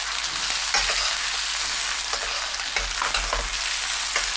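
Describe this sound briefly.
Sea bass fillets sizzling in butter and rapeseed oil in a steel frying pan, with scattered spattering pops.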